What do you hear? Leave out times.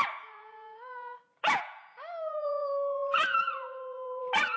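An American Eskimo dog howling together with a woman who howls along, in about six loud phrases with short breaks between them. Two voices sound at once: a long held note that slowly sinks, and a higher howl that wavers and swoops up and down above it.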